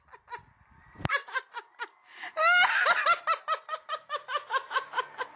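A person laughing hard and high-pitched in quick repeated bursts, getting louder and more constant from about halfway through. There is a single sharp click about a second in.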